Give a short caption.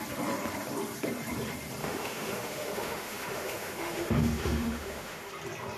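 Crane wall urinal flushing from its chrome manual flush valve: water rushes into the bowl with several surges.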